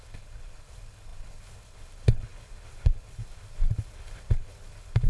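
Muffled low thumps repeating about every 0.7 seconds from about two seconds in, with a faint steady hum beneath.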